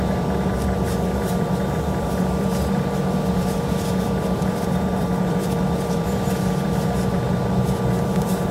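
A steady low hum with a couple of faint steady tones, and faint, light scratchy rustles of a metal crochet hook pulling acrylic yarn through stitches.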